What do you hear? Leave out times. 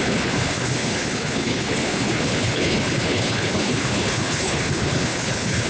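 A freight train of tank cars rolling past close by: a loud, steady noise of steel wheels running on the rails.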